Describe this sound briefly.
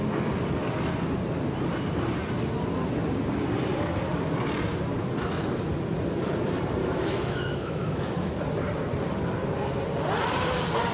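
A large group of motorcycles riding past, their engines running together in a continuous mass of engine noise.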